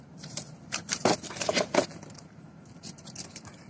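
Irregular sharp clicks and rustles from a mesh net bag of freshly caught tilapia being handled, busiest in the middle second or so and fainter near the end.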